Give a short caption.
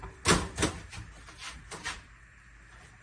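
Irregular knocks, clunks and clatters of hands, tools and parts against a kitchen sink and its wooden base cabinet during sink installation work.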